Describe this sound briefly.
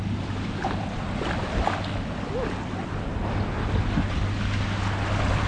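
Wind buffeting the microphone over the sound of surf, with the steady low hum of a motorboat engine running throughout.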